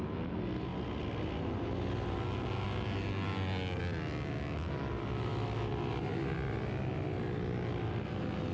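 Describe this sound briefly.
Racing motorcycles on a dirt TT track, several engines revving up and down together, their pitch rising and falling as they go through the corners and past.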